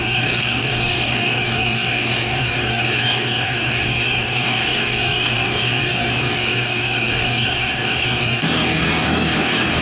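Steady machine hum and hiss, like a fan or air-conditioning unit running, with a few fixed tones in it. It gets a little louder near the end.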